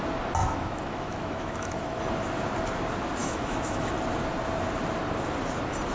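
Sacred vessels being purified after Communion: one sharp clink of a chalice or ciborium about half a second in, then a few faint small clinks and liquid sounds, over a steady hum.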